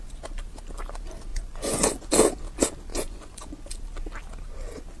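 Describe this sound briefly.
Noodles and broth being slurped from a ladle.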